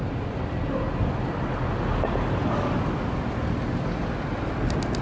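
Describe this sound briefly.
Street traffic: cars and buses running past in a steady wash of engine and tyre noise.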